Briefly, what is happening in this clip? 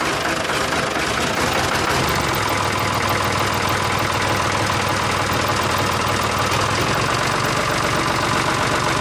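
Mini model tractor running steadily: an even, engine-like sound with a fast chug that does not let up.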